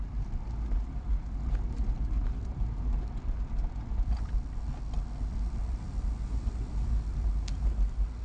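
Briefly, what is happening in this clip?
Riding noise of an early-1970s Peugeot UJ-10 ten-speed bicycle: a steady deep wind rumble on the microphone under tyre hiss and small rattles.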